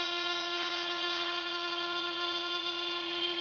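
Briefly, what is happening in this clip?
Spindle of an LY-DFJ-800 CNC stone engraving router running with a steady whine as its bit carves stone.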